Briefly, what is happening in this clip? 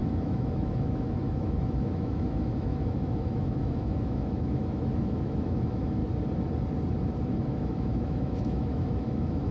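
Airbus A319-100 cabin noise heard from a window seat beside the wing on descent: a steady rush of engine and airflow noise with a constant mid-pitched whine running through it.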